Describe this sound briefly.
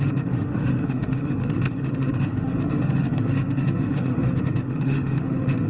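Steady cabin noise of a jet airliner in cruise, heard from a window seat: an even, deep drone of the engines and rushing air that does not change.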